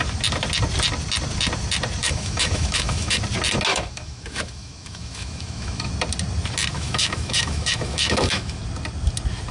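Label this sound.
ratchet wrench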